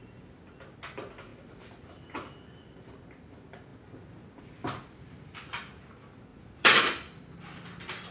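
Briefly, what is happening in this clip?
Scattered light clicks and knocks of hands and tools on the plastic parts of a ceiling-cassette air-conditioner indoor unit being serviced.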